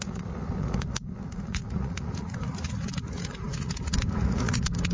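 Air forced into a small campfire with a fire stoker, a bellows-type blower: a steady low rushing rumble of fanned flames, with many sharp crackles and snaps from the burning kindling.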